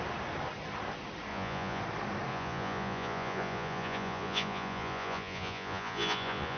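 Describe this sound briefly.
Steady rush of a shallow river running over rocks, with the low, distant engine of a four-wheel-drive creeping down the far bank to the crossing, and a few faint clicks.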